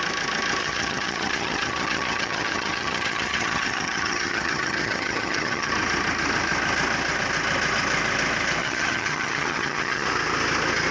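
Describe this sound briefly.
Massey Ferguson 285 tractor's diesel engine idling steadily, with an even knocking clatter.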